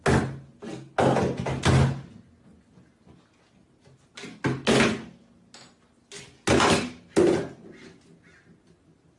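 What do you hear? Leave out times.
Shampoo and toiletry bottles knocked off a bathtub ledge, thudding and clattering into the tub in several separate bursts of knocks.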